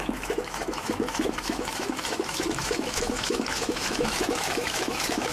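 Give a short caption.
Tap water running in a steady stream into the neck of a water-filled balloon standing in a basin's plughole, splashing and spilling over into the basin.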